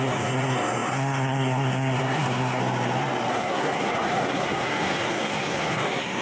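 Semi-truck's diesel engine running at full throttle while dragging a pulling sled, loud and steady, with a deep drone that drops away about three seconds in as the pull ends and the engine keeps running.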